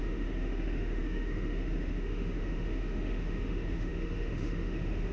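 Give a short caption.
Cabin noise of a Bell 206L LongRanger II helicopter in cruise: a loud, steady drone of main rotor and turbine engine, with a thin steady whine above it.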